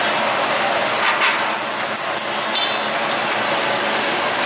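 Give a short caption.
Chicken karahi gravy bubbling and sizzling hard in oil in a steel karahi over a high gas flame: a steady hiss, with a few short clicks.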